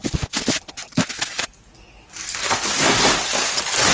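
Plastic bubble wrap crinkling and crackling as it is pulled off a cardboard figure box: scattered crackles at first, a brief gap of silence near the middle, then a denser, steady rustle.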